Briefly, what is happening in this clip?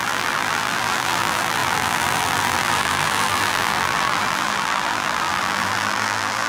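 Road traffic passing.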